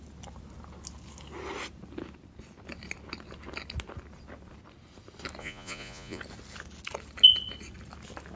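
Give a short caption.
Close-miked eating of a mille crêpe cake doused in maple syrup: many small wet mouth clicks, smacks and chewing, and a fork pressing through the soft cake layers.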